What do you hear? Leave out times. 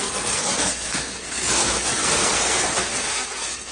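Thin clear plastic bag crinkling and crumpling in irregular handfuls as it is unwrapped from a bidet seat's power cord and plug.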